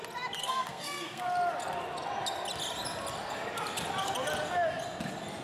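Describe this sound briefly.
A basketball being dribbled on a hardwood gym floor, with short sneaker squeaks from players moving on the court and voices calling out.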